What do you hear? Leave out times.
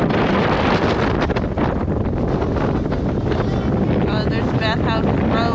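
Wind buffeting the camera microphone: a loud, steady low rumble that surges and dips in gusts.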